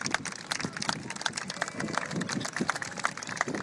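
A small group of people clapping, the claps uneven and scattered, with voices in the background.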